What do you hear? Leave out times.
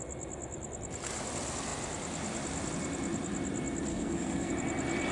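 Single-engine light aircraft's piston engine and propeller running steadily as it climbs away low over the runway. After an abrupt cut, distant jet airliner engines grow gradually louder as the aircraft approaches with landing lights on.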